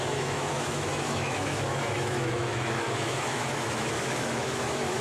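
Dirt-track race car engines running together as the cars circle the oval, a loud, steady drone with no breaks.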